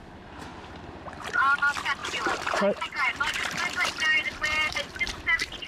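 A woman's voice coming faintly through a phone's speaker, thin and lacking low tones, talking from about one and a half seconds in. Before it there is only a low hiss of moving water and wind.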